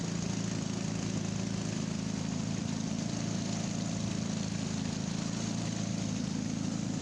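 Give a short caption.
A small boat engine running steadily under way, an even low drone with a hiss of water and wind above it.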